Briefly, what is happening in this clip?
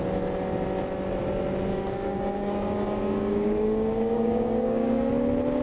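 Yamaha FZ1's inline-four engine under way, with wind rushing over the microphone.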